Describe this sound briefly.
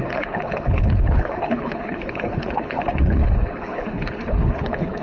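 Muffled underwater sound picked up through an action camera's waterproof housing.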